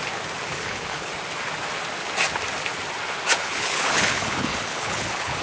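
Steady outdoor wind noise with rustling of banana leaves, broken by two short sharp knocks about two and three seconds in, the second the loudest, and a brief rustle just after.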